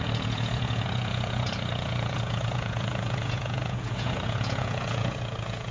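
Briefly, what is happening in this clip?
A miniature tractor's motor running steadily as it pulls a seed drill through sand: a low drone with a fast pulsing.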